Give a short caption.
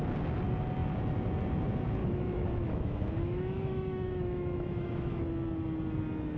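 Litre-class sport motorcycle engine running under way, its pitch climbing slowly through long pulls.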